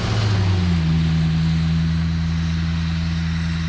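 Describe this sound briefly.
Pickup truck engine passing and driving away.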